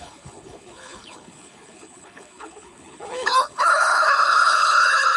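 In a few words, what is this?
rooster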